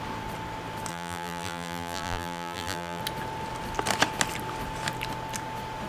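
Crisp crunching of Paldo crab-flavoured chips being bitten and chewed: scattered crackles, with a denser burst about four seconds in and another sharp crunch near the end. A steady hum runs underneath.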